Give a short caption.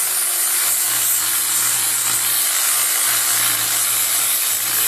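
Electric disc sander sanding the bare wooden hull of a canoe.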